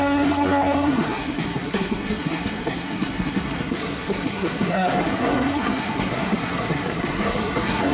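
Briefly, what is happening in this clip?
Express train coaches rolling past with a steady clickety-clack of wheels over rail joints, while the WAP4 electric locomotive at the head sounds its horn, honking for clearance.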